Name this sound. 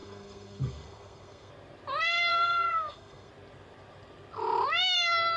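cat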